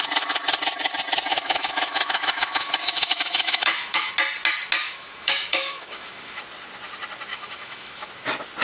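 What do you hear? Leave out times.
Hammer tapping the armature of a cutting machine into its aluminium gear housing. A fast run of light metallic taps and scraping comes first.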